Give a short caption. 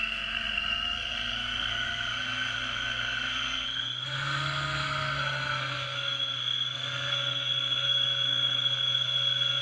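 Radio-controlled model helicopter's motor and rotor running, heard close up from a camera mounted on its body.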